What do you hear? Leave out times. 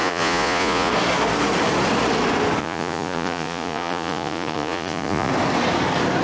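A pack of dirt-track late model race cars at racing speed, their V8 engines a loud, steady blend of overlapping engine notes that rise and fall in pitch.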